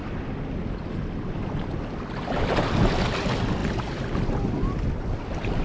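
Small waves breaking and running up the beach: a steady surf wash that swells a little before halfway through as a wave washes in, then eases.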